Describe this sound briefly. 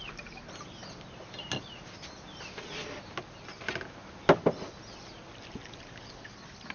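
Coconut milk being squeezed by hand from wet grated coconut and poured through a metal sieve into a bowl, with splashing and trickling liquid and a few sharp knocks of bowls.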